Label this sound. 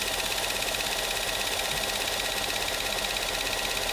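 belt sander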